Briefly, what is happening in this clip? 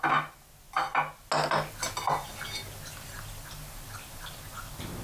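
Ceramic divided serving plates and a wicker basket being set down and handled on a tabletop.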